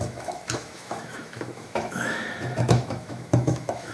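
Light clicks and knocks of hands working the catches on the back door of an old glass-plate box camera, a handful of separate small handling sounds.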